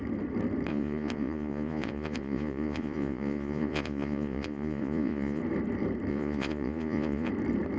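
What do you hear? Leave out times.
Bicycle being ridden in a race: a steady rumble of tyres and wind, broken by frequent sharp rattles and clicks.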